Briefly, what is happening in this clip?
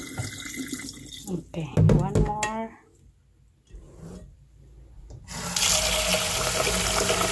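Rice being rinsed in a rice cooker's inner pot at a stainless steel sink. Cloudy rinse water is poured off into the drain.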